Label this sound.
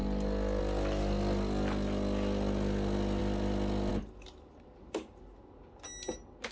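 espresso machine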